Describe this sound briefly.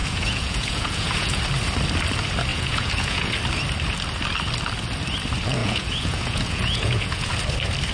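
A reindeer herd running over snow: a dense, continuous crackle of many hooves.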